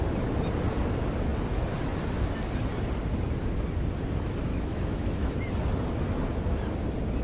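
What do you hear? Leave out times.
Ocean surf breaking and washing up the shore.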